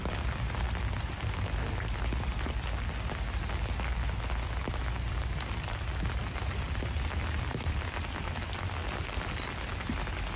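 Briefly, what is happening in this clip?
Steady rain falling, with many sharp, scattered drop ticks over an even hiss and a low rumble underneath.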